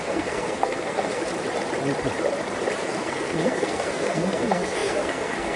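Valley stream water flowing steadily.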